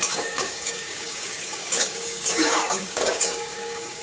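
Spatula stirring and scraping a thick frying masala in an aluminium kadai, with about half a dozen irregular clinks and scrapes against the pan over a light sizzle.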